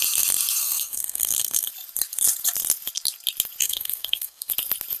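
A fork stirring soupy puppy mush in a stainless steel puppy saucer pan: quick, irregular clicks and scrapes of metal on metal as it mixes the wet food.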